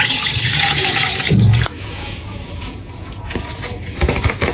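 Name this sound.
liquid pouring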